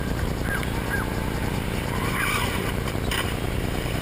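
Steady low outdoor background rumble, with a few short calls from distant birds. A sharp click comes just before a second in, and a brief burst of noise about three seconds in.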